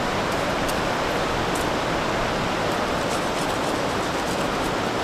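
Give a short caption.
Steady rushing of flowing river water.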